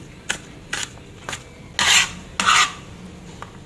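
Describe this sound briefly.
Kitchen food-prep sounds: garlic cloves being peeled and cut with a chef's knife on a plastic cutting board, making scattered sharp taps and clicks.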